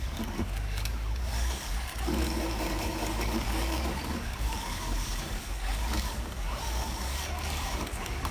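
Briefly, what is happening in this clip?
Electric motor and gears of a radio-controlled scale crawler truck whining as it crawls over logs, over a constant low rumble.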